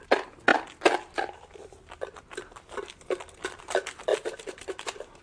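Paper rustling and crinkling: slips of paper for a prize draw being handled, giving a quick, irregular run of crackles and small taps.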